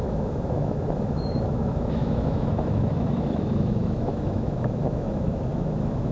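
Steady low rumble of city traffic and road noise, heard from a moving bicycle.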